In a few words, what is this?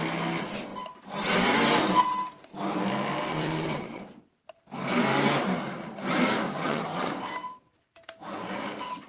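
RC car motor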